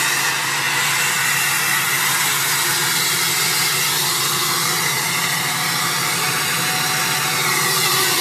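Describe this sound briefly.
LBZ Duramax 6.6-litre V8 turbo-diesel idling steadily in −4 °F cold after a cold start.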